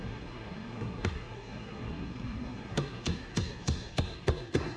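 A hammer striking a run of about eight quick, even blows, roughly three a second, in the second half, nailing small wooden strips onto a wooden box; a couple of lighter knocks come about a second in.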